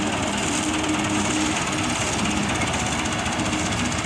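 Diesel farm tractor engines running steadily as tractors hitched in a chain tow a heavily loaded sugarcane trolley.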